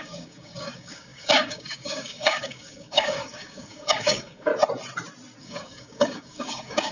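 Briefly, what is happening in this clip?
Kitchen knife slicing raw potatoes into thin strips on a wooden chopping board: irregular knocks of the blade through the potato onto the wood.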